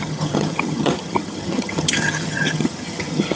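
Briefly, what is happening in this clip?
Close-miked eating of a soft, fudgy chocolate lava cake: sticky, wet chewing and mouth sounds, with irregular sharp clicks.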